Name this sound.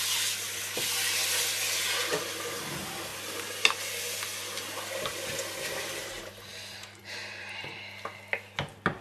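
water tap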